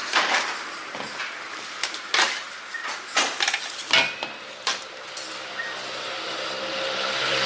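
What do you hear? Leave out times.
Egg and noodles frying in a wok.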